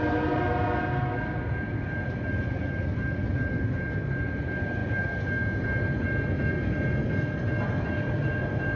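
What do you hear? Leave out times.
TasRail freight train of container wagons and empty log wagons rolling past with a steady rumble of wheels on rail.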